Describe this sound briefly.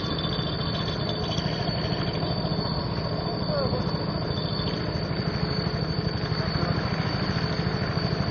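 Engine of a small wooden river longboat running steadily as it crosses the water, a constant low drone, with a steady high whine above it and a few faint clicks.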